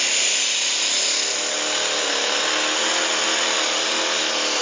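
Light pro stock pulling tractor's turbocharged diesel engine running flat out under load as it drags the sled, with a high whine that rises about one and a half seconds in.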